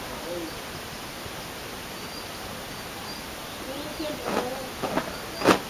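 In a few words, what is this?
ambient noise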